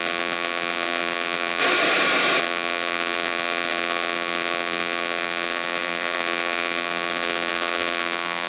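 Steady fan-like hiss with a faint high whine, and a few faint ticks about six seconds in.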